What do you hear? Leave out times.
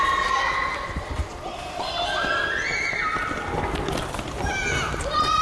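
Children's voices shouting and calling out, with several long, high, drawn-out cries, some rising in pitch.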